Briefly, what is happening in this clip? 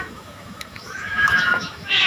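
Siamese cat meowing repeatedly.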